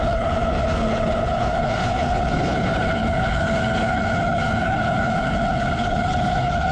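Electric motor and propeller of a small FPV aircraft in fast flight: a steady whine that wobbles slightly in pitch, over heavy wind rush on the onboard microphone.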